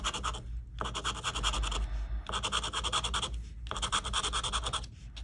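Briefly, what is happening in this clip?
A coin scratching the latex coating off a scratch-off lottery ticket.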